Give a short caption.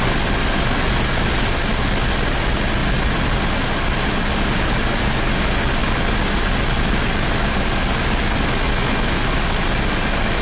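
Steady, unbroken engine drone and rushing noise of an aircraft, heard from inside its cabin.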